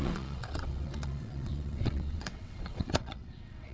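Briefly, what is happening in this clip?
Screwdriver working a screw back into the plastic body panel of a Yamaha NMAX scooter, with a few sharp clicks.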